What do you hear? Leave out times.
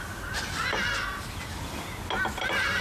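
Scattered metallic clicks, clinks and light knocks of steel parts and hand tools as bolts and nuts are fitted to a benchtop metal shear.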